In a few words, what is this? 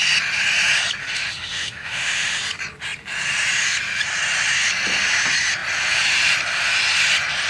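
parrot chicks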